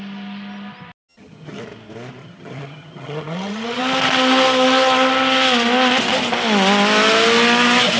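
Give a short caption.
Toyota Celica race car's engine revving hard as it drives past several times, its pitch climbing through the gears and dropping back on shifts and lifts, with two abrupt cuts between passes.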